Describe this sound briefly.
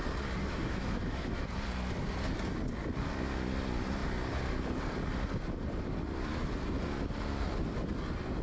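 Motorcycle engine running with its pitch rising and falling as the revs change, under steady wind noise on the microphone.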